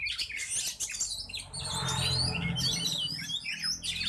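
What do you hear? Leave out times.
Caged oriental magpie-robins (kacer) singing and chattering, a dense, rapid run of varied whistles and harsh notes.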